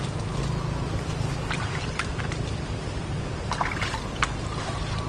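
Hands working in shallow muddy pond water: small irregular splashes, sloshes and drips, a few of them sharper near the middle and about four seconds in.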